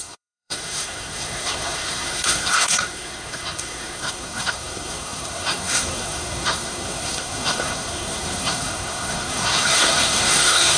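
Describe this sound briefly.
Steel marking-out tools (marking gauge, square, rule) clinking and sliding against a brass sheet, with pencil rubbing as lines are marked out. Quiet scraping throughout.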